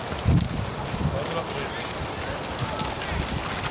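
Hoofbeats of several horses trotting on a sand arena: soft, muffled thuds and scattered clicks over a steady hiss, with one louder thump about half a second in.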